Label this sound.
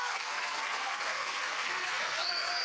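audience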